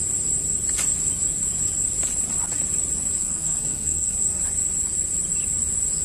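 Insects chirring in one steady high-pitched drone, over a low rumble of outdoor background noise, with a couple of faint ticks.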